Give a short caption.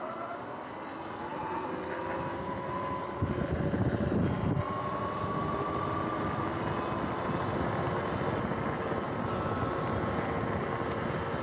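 Sur-Ron X electric dirt bike's motor whine and freshly replaced drive chain running as it pulls away.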